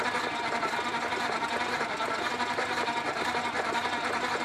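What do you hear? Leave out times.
Steady, fast mechanical clatter of a belt-start rig: a Farmall tractor running and driving, by V-belt and pulleys, the flywheel of a 1.5 hp Sattley hit-and-miss engine. The Sattley is being spun over because it will not stay running on its own.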